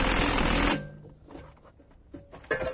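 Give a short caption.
Cordless impact wrench hammering in three bursts as it unscrews a spring compressor's threaded rod, easing the tension off a compressed strut coil spring.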